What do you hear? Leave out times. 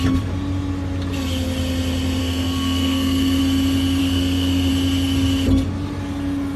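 Hydraulic outrigger on a service-truck crane body extending down under hydraulic power: a steady mechanical hum and whine.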